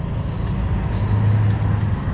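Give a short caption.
Road and engine noise heard from inside a moving car.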